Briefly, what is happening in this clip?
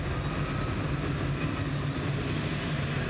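Modified pulling tractor running at full power while hauling the weight-transfer sled.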